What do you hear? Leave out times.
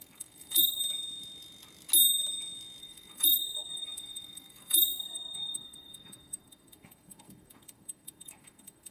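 Imhof Swiss eight-day striking clock ticking fast and steadily while its monk automaton rings a small bell.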